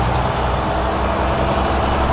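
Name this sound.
traffic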